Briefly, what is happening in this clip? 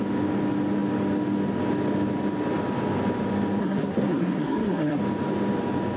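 Steady industrial drone of a steel mill's ladle furnace in operation: an even rushing noise with constant humming tones running through it.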